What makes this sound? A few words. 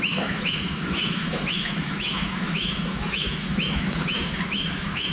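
bird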